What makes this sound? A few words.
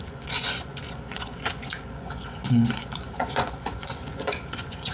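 cutlery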